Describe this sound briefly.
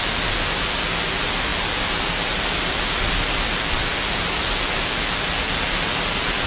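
Steady hiss from the recording's noise floor, like static from an open microphone, with faint low thumps and clicks now and then.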